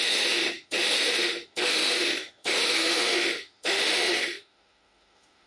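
Havells Sprint 600 mixer grinder run in short pulses, about six bursts of under a second each with brief pauses, grinding chopped raw mango, onion and green chillies into chutney. The motor stops a little over four seconds in.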